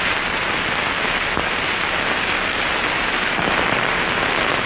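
Steady hiss and crackle of an old film soundtrack transfer, broken by a few sharp pops.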